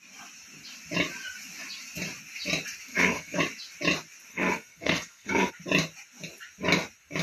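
A nursing sow grunting in a steady rhythm, about two short grunts a second, while her piglets suckle. These are typical sow nursing grunts.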